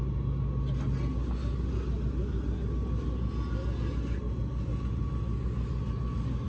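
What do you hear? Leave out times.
A vehicle engine idling with a steady low hum under indistinct voices.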